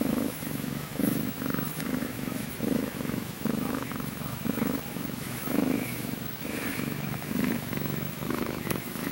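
A long-haired grey domestic cat purring while being scratched under the chin: a faint, low rumble that pulses evenly, about two to three times a second.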